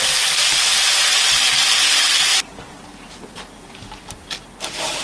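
Pork belly rolls sizzling in a frying pan in a bubbling soy-sauce and mirin glaze, a steady hiss. The sizzle cuts off suddenly about two seconds in, leaving a few faint light clicks.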